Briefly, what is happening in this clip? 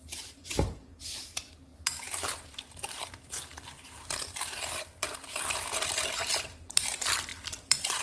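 Kitchen-tap water pouring into a stainless steel sink and splashing through a mesh strainer as aged kimchi is rinsed.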